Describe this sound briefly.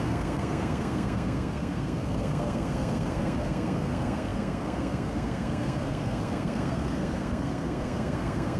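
Ocean surf breaking and washing up a sandy beach, a continuous rush that swells gently as waves come in, with some wind buffeting the microphone.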